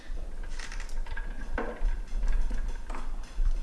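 Steel screwdrivers clicking and scraping against the fuel gauge and the plastic fuel tank as they pry up a float-type fuel gauge that is pressed snugly into the tank: a handful of sharp clicks over a low steady hum.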